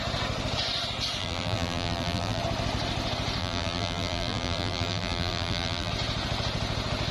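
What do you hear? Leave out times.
The engine driving a homemade circular sawmill, running steadily while the blade saws through wood.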